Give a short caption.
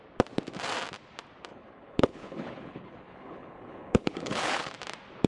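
36-shot, 30 mm consumer firework battery firing shot after shot.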